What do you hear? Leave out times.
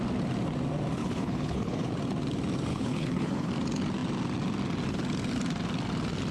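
Mini bike engines running, a steady, loud drone with no clear rises or drops in pitch.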